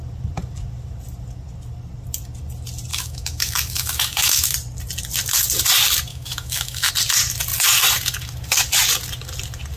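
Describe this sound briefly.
Dry red onion skin being peeled off by hand, crackling and tearing in irregular bursts.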